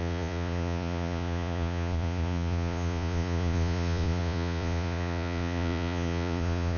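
Steady drone of airport ramp machinery around an airliner at the gate: a continuous low hum with a faint steady whine above it.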